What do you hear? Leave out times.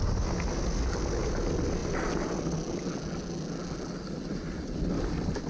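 Wind buffeting a helmet-mounted microphone while mountain bike tyres roll and rattle down a dirt trail.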